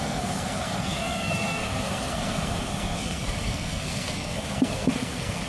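Steady rush of flowing water, with two sharp knocks in quick succession about four and a half seconds in.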